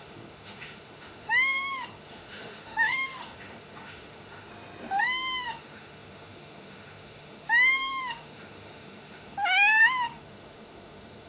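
Domestic cat meowing five times, short arching calls spaced a couple of seconds apart; the last one rises in pitch.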